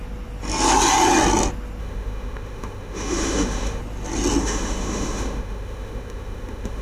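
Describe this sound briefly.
Pen scratching across paper as it is drawn along a steel ruler to rule a straight line, in several strokes.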